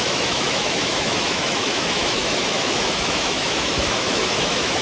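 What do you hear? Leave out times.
Steady rushing of running water, an even unbroken noise that does not change.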